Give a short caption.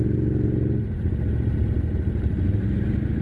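ATV engine, a Yamaha Grizzly 700's single-cylinder four-stroke, running on the move with its note rising and falling as the throttle is worked.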